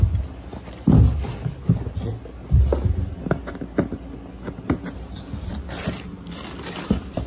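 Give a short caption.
Hands rummaging in a cardboard box of plastic-bagged parts: plastic crinkling, broken by several dull knocks and bumps against the cardboard.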